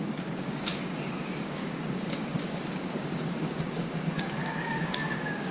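Hands working a Fox Float X2 rear shock's air can while fitting volume spacers: a few sharp metallic-plastic clicks, the loudest about half a second in, and faint short squeaks of parts sliding against each other.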